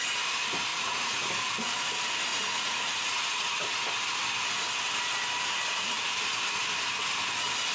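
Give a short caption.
Sawmill band saw running steadily and cutting logs, a continuous hiss with a steady high whine.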